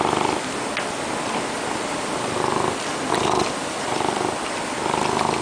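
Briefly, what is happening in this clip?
A domestic cat purring steadily while begging for a crab-stick treat.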